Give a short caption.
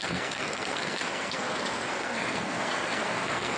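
Steady rush of small Mediterranean waves breaking on a sandy beach, mixed with wind noise on the microphone.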